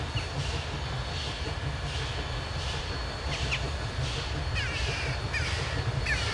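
Steam locomotive working slowly, its exhaust chuffing a little over once a second over a low, steady rumble. From about halfway through, a bird calls several times in short, falling notes.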